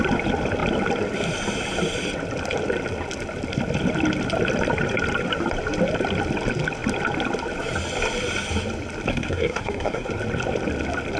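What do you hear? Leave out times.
Scuba diver's regulator breathing, heard underwater through a GoPro Hero 3's housing: bubbling and crackling.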